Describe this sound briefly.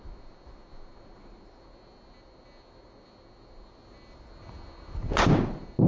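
Golf swing with a gap wedge in an indoor simulator bay: a short swish.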